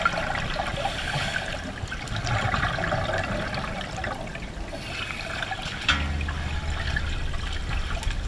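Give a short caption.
Underwater sound from a camera submerged in a pool.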